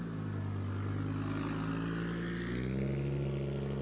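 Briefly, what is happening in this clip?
Audi Sport Quattro S1 E2 Group B rally car's turbocharged five-cylinder engine running at low revs as the car pulls away slowly.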